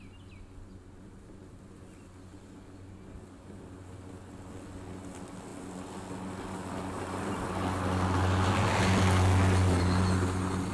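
Ryobi 40V brushless cordless self-propelled lawn mower running and cutting grass, a steady motor-and-blade hum with a rushing hiss. It grows louder as the mower comes up to the camera, is loudest as it passes close by about eight to nine seconds in, then eases off.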